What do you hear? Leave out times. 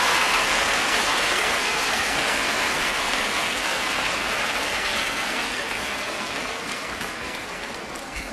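Spectators applauding after a point, the clapping fading away slowly.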